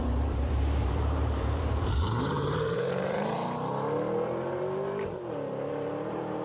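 V8-swapped Mazda RX-8's engine: a steady low drone heard from inside the cabin, then, from outside, the car accelerating away at full throttle, its note rising until the automatic transmission shifts up about five seconds in, then pulling again.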